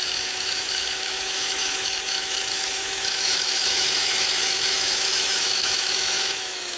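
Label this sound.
grinder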